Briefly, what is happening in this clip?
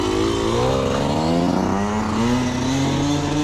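Yamaha YZ two-stroke dirt bike revving and pulling away, its pitch climbing in long rises and dropping back at each gear change, over the steady idle of a quad engine close by.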